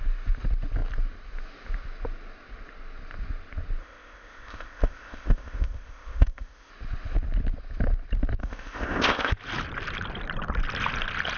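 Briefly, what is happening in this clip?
Whitewater rapid rushing and splashing over and around a kayak, with the water buffeting the mounted camera's microphone into a low rumble and sharp splash hits.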